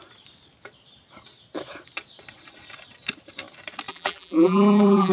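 A man's loud, held straining groan, about a second and a half long near the end, as he sets his teeth on a concrete hollow block. Before it there are only faint scattered clicks and scrapes as the block is handled.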